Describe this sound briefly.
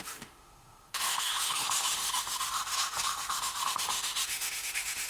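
Fine P1200 wet-or-dry sandpaper rubbed by hand over the wet painted metal hull of a tin toy boat, quick back-and-forth scraping strokes. A few faint strokes, a short pause.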